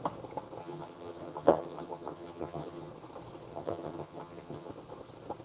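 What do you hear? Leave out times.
Water simmering in a saucepan of potatoes, carrots and broccoli as a wooden spatula stirs the vegetables.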